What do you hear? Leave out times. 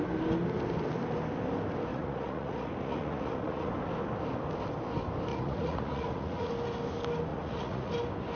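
Street and ride noise from an electric bike moving along a city street under an elevated railway. A steady whine is held through most of it.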